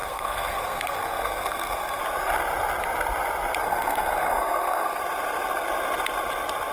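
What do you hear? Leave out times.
Skateboard wheels rolling on wet asphalt.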